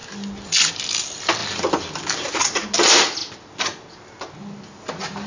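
Handling noise from a plastic-skinned RC delta wing with a carbon-fibre leading edge as it is turned over and lifted: irregular clicks, taps and short rustling scrapes, the loudest a little after two and a half seconds in.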